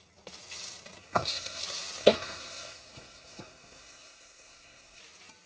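Raw mutton pieces going into hot oil with fried onions in a metal pot, sizzling, while a metal spoon stirs them and knocks against the pot twice. The sizzle fades over the second half.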